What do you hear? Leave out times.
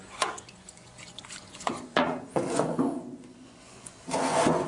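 A metal can of premixed two-stroke fuel handled and tipped, the fuel sloshing inside in several short bursts.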